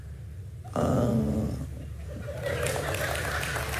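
A short vocal sound about a second in, then a studio audience clapping from near the end.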